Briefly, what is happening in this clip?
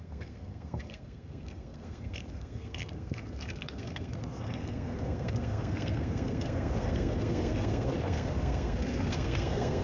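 Low rumbling outdoor noise on a handheld phone microphone while walking, with scattered light clicks of footsteps.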